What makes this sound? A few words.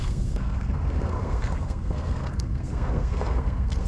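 fish splash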